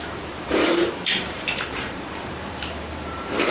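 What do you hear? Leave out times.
Close-up mouth sounds of someone eating curry and rice by hand.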